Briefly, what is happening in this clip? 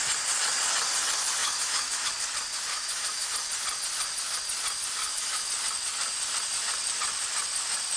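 Compressed air hissing through a small model steam engine's cylinder and valve as it is run on air.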